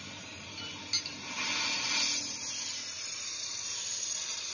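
Oxy-fuel torch flame hissing while it heats a steel axle shaft, growing louder for about two seconds near the middle. A single short click about half a second in.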